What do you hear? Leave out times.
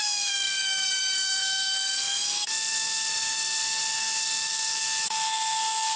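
Table-mounted wood router running at high speed, a steady high whine whose pitch sags and rises again several times as boards are fed across its bearing-guided profile bit.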